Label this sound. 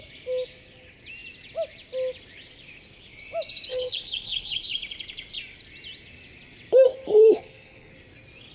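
bird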